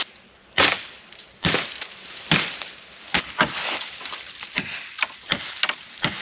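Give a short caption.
Wood being chopped.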